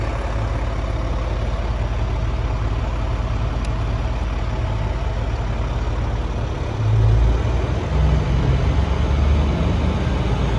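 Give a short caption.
Vactor 2100 sewer truck's engine and high-pressure water pump running steadily.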